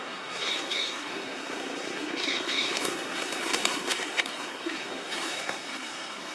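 Forest ambience: a steady hiss with short, high chirping calls that come in quick pairs, twice. Rustling and a few sharp snaps of twigs and branches come around the middle.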